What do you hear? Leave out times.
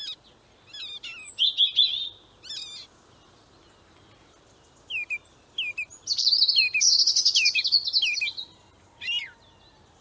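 Birdsong.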